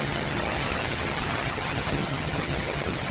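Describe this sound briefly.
Heavy tropical rain falling on canal water and metal roofs: a steady hiss.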